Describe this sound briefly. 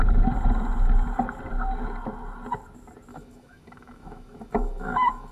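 Bicycle riding over rough dry ground heard from a camera carried on the bike or rider: a steady rumble of vibration and wind with frequent rattling clicks and knocks.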